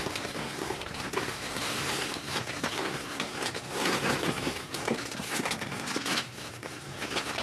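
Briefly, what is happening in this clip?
Plastic shopping bags and a tote bag rustling and crinkling as they are handled and shifted.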